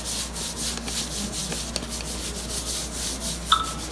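Gloved hand rubbing baby powder over bare skin: a dry brushing in quick repeated strokes, with a short squeak near the end.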